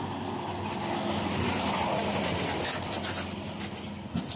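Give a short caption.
A small light truck drives slowly past at close range.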